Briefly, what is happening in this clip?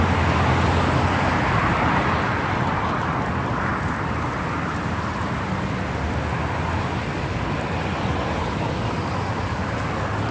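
Distant road traffic.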